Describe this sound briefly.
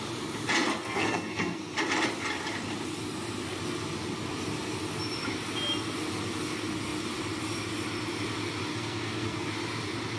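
Tata Hitachi 370 excavator's diesel engine running steadily under working load.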